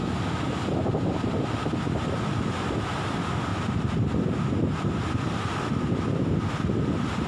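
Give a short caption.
Steady rushing of a large waterfall in full flood, with wind buffeting the microphone.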